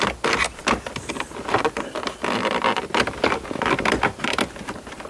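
Plastic trim removal tool and hands prying at the Lexus LX470's wood-grain center dash trim bezel: light, irregular clicks, creaks and scrapes of plastic as the panel's retaining clips are worked loose.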